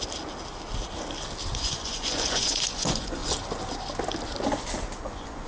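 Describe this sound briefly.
A dog's claws tapping and pattering on a concrete path.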